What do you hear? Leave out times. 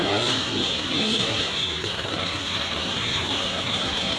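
Enduro dirt bike engines revving up and down in short bursts of throttle, the pitch rising and falling again and again as the bikes pick their way along a rough, narrow trail.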